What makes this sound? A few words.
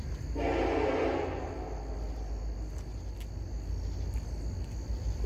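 train horn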